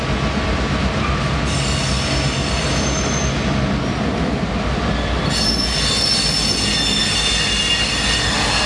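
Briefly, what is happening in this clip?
Massachusetts Central diesel locomotives rolling slowly past, engines running with a steady low hum.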